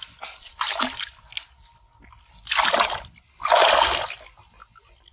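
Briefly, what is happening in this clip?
Legs wading through shallow river water, a series of splashing, sloshing steps.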